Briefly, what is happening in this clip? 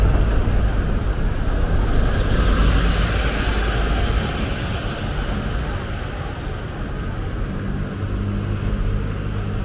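Street traffic.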